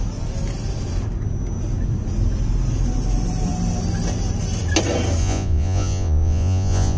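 Modified 370 electric motor and gear-reduced drivetrain of a 1:14 scale RC crawler truck whirring steadily as it crawls over rubble, with a thin high whine over a low hum. A single sharp knock about four and a half seconds in.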